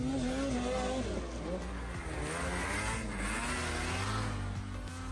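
Several snowmobile engines revving hard, their pitch rising and falling and overlapping as the machines power through deep snow.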